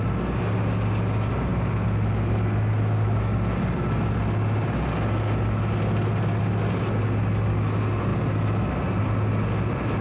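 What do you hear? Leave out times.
A patrol vessel's engines running steadily under way: a constant low drone with a steady hum over a hiss of water and machinery noise.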